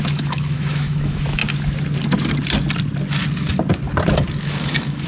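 A steady low hum and scattered light clicks and knocks from a fishing kayak and its gear.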